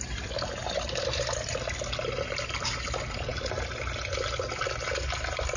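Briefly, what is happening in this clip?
Tap water pouring in a steady stream into a concrete utility sink and splashing over a fish as it is cleaned, rinsing the blood away.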